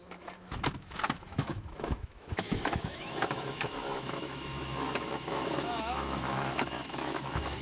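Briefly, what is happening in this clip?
Vacuum cleaner vacuuming a cargo bike's box.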